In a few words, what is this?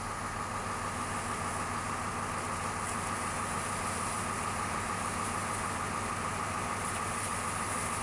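boat engine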